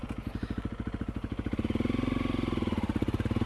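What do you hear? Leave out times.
2022 Honda CRF300L's single-cylinder engine running through a freshly fitted Yoshimura RS-4 full exhaust with no spark arrestor.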